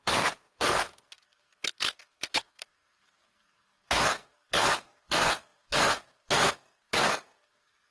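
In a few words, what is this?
pistol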